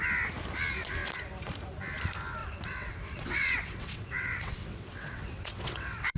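Crows cawing repeatedly, a series of about eight or nine harsh caws less than a second apart, with a couple of sharp clicks in between.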